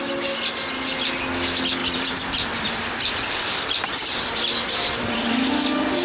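Small birds chirping and twittering in quick, high, repeated notes.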